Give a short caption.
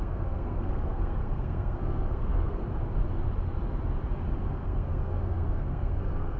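Audi A6 3.0 TDI Quattro cruising at motorway speed, heard from inside the cabin.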